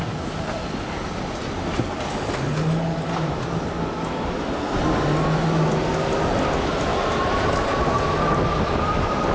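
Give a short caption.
Wind and road noise while riding an electric two-wheeler down a street.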